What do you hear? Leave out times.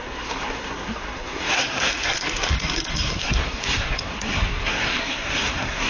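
Wind on the microphone and water lapping.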